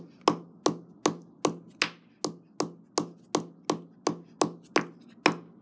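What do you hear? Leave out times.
Hammer striking earbuds on concrete.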